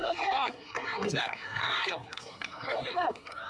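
Several voices shouting and calling out, the words unclear; some of the voices are high like children's.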